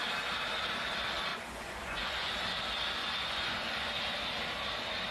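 H0 model trains running on the layout: a steady rolling hum and hiss from wheels on the track and the locomotive motors, dipping briefly about one and a half seconds in.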